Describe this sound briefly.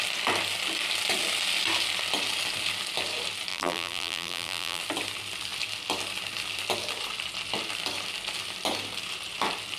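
Green chillies and sliced onions sizzling in hot oil in a kadai while a steel ladle stirs them, with irregular clicks and scrapes of the ladle against the pan.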